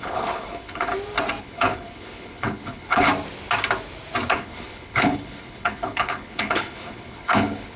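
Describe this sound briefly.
Open-end wrench clicking on the thermocouple nut at the boiler's gas valve as the nut is tightened in short turns.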